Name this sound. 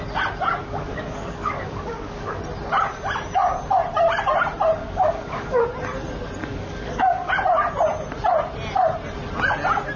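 dog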